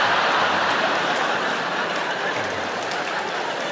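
Large theatre audience applauding, a dense, even clatter that slowly fades.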